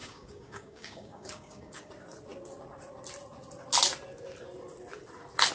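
Two people biting and chewing dahi puchka, crisp hollow fried shells filled with yogurt: soft wet chewing with small clicks, and two sharp crunches, one about three and a half seconds in and another near the end.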